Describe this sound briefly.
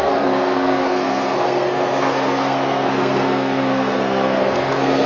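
Steady hum of a running motor.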